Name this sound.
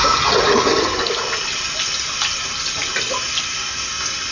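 water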